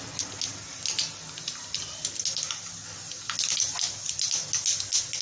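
Mustard seeds popping in hot oil in a small tadka pan: sizzling with scattered sharp pops that come much thicker and faster a little past halfway as the seeds start to splutter.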